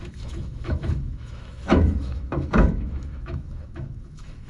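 Steel axle shaft flange clunking against the hub of a Sterling 10.25 full-floating rear axle as it is turned and pushed onto the studs. Two heavy clunks come about one and a half and two and a half seconds in, then two sharp metallic clicks near the end.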